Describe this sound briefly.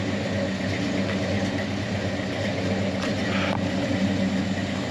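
Chevy C-10's engine idling steadily through newly fitted mufflers, real quiet now.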